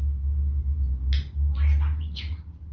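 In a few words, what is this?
budgie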